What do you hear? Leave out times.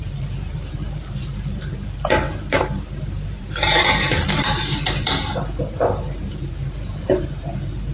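Metal fork scraping and clinking against a plate while turning over cooked rice.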